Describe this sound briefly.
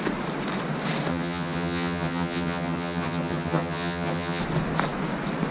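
Grasshoppers stridulating.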